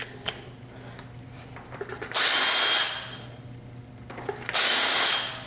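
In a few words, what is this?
power drill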